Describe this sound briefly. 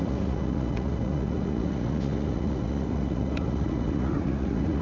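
Distant BNSF GE ES44DC locomotives' V12 diesel engines running, heard as a steady low rumble, with a few faint short high ticks.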